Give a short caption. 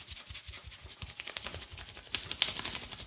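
Hands rubbing and scratching fast through a man's short hair and scalp during a head massage.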